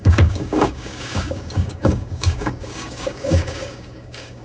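Adjustable oil filter wrench being turned on a jet-ski engine's spin-on oil filter to break it loose, metal and plastic rubbing, with a few light clicks and knocks spread through.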